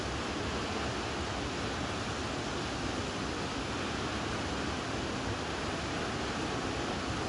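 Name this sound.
waterfall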